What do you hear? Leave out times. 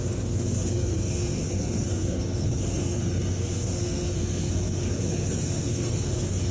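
Steady background ambience: a continuous high hiss over a low hum.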